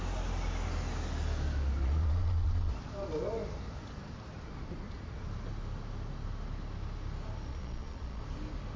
Bridlington, UK - Bridlington ... downtown ... soundscape ...
Bridlington soundscape ... traffic ... arcade ... voices ... two road sweepers push their carts by ... bird calls ... herring gull ... pied wagtail ... open lavalier mics clipped to hat ...